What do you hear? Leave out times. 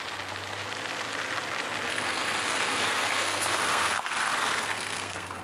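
Renault 4 van driving on a gravel road.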